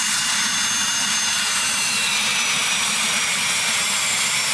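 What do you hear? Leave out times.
Cessna CitationJet CJ1's twin Williams FJ44 turbofans whining steadily as the jet rolls past on the ground.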